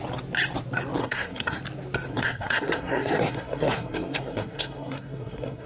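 Close-miked eating: metal chopsticks clicking against a small bowl, and slurping and chewing of tteokbokki rice cakes and noodles, with a denser burst of mouth noise about three seconds in.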